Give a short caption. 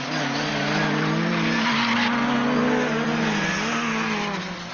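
Rally cars taken one after another through a tarmac corner at full attack, engines revving hard with the pitch climbing and dropping through gear changes and throttle lifts, and tyres skidding. The first is a Lada 2107, holding a high steady rev.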